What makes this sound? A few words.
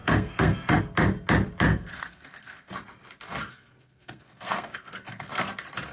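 hammer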